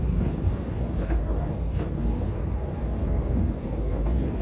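Passenger train running along the track: a steady low rumble with a few faint clicks about one and a half seconds in.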